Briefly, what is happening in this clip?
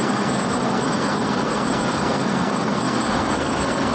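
Bixler 2 foam model plane's electric motor and pusher propeller running steadily in flight, heard from on board with a dense wind rush over the camera microphone. The motor's thin whine shifts slightly in pitch a few times.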